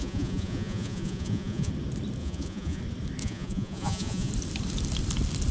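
Crackling of an outdoor cooking fire over a steady low rumble. About four seconds in, the crackling turns brighter and denser, with a hiss.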